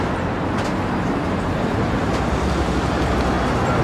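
Steady city street noise: road traffic and a general low hum, with a few faint ticks.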